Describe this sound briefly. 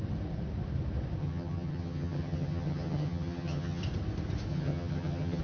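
MTR Kwun Tong line C-Train pulling out of a station, heard from inside the car.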